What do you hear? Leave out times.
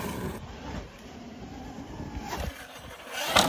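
Altis Sigma electric dirt bikes riding on a dirt jump track: rushing wind on a moving camera's microphone and tyres on dirt, with the bike's electric drive whining briefly as it rises and falls.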